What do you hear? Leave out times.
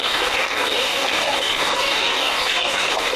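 Steady sound of a trickling stream of water.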